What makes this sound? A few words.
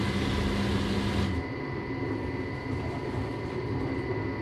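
washing machine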